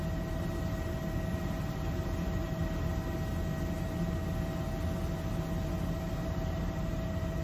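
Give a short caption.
Helicopter in flight heard from inside the cabin.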